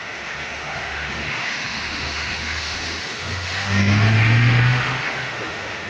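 A car drives through deep floodwater and passes close by. A steady rush of water is heard throughout. The engine note rises and the splash of the tyres pushing through the water swells to its loudest about four seconds in, then fades as the car moves away.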